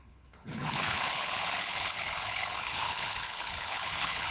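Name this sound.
power drill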